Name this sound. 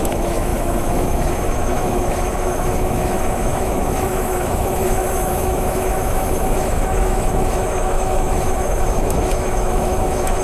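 e-bike motor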